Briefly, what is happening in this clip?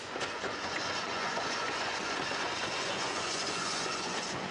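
A steam-hauled passenger train passing close by on a curve. The sound builds as it nears.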